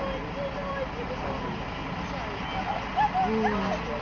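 Rescue truck's engine running steadily, with people talking in the background.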